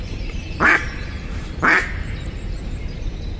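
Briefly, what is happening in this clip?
Live decoy hen duck quacking.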